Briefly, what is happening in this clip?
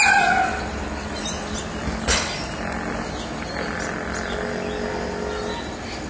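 Wild birds calling in the trees.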